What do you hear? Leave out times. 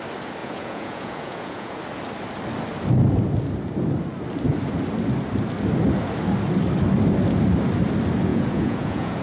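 Steady rain falling, an even hiss.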